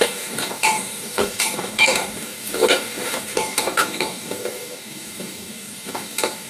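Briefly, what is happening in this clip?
Metal spatula scraping and clinking against the inside of a pressure cooker, stirring washed rice as it dry-roasts over the flame.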